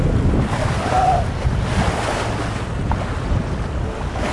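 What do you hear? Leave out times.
Wind buffeting the microphone over water rushing past the hull of a Hunter 27 sailboat under sail.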